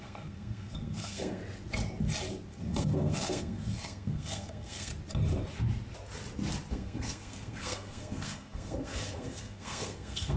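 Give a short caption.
Bread dough kneaded by hand on a work surface: irregular soft knocks and handling strokes.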